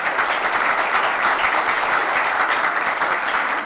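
An audience in a lecture hall applauding steadily: many people clapping at once.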